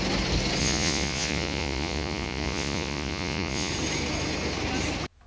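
Steady outdoor noise with an engine running, cutting off abruptly about five seconds in.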